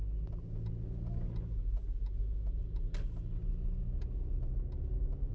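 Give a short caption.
Car driving on snow-covered roads: a steady low rumble of engine and tyres.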